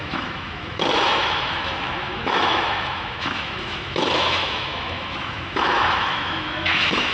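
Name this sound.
tennis ball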